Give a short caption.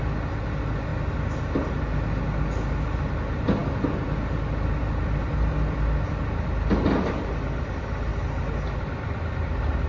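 Heavy recovery trucks' diesel engines running steadily while a tanker body is winched upright.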